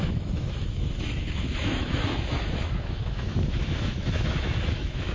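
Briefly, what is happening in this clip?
Wind rushing over a handheld camera's microphone during a snowboard descent, with the board's edges scraping and hissing over packed snow, the scraping swelling and easing as he turns.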